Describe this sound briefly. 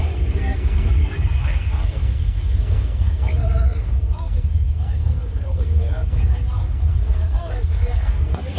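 Studio Tour earthquake show effects.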